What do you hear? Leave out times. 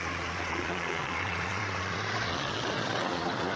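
Massey Ferguson 240 tractor's three-cylinder diesel engine idling steadily.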